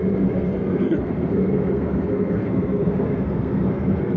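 Steady engine drone with tyre and wind noise inside the cab of a mobile crane cruising at highway speed, about 80 to 100 km/h.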